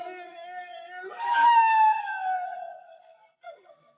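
A performer's drawn-out wailing cry, mock crying like a child: a held note, then a louder cry about a second in that slides down in pitch and fades out near the end.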